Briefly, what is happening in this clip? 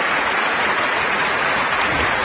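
Sustained applause from a large roomful of delegates: dense, unbroken clapping that starts suddenly and holds steady throughout.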